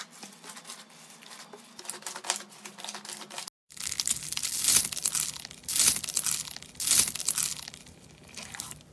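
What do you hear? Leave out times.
Hands squeezing and stretching slime, giving sticky crackles and clicks.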